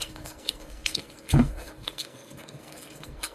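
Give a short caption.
Close-up eating sounds: chewing and mouth smacking.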